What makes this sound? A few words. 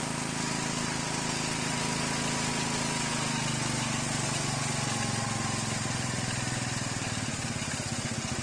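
tractor engine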